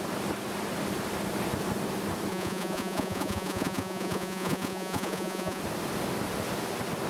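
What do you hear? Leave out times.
Motorboat engine running at a steady cruising speed, a constant hum under the rush of water along the hull and wind buffeting the microphone.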